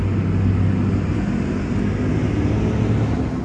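A steady low engine-like drone with a rushing noise over it. It fades slightly near the end.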